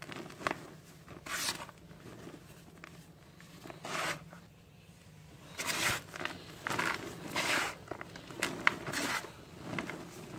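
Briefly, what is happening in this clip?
Hands raking, scooping and crumbling dry powdered cement and soil.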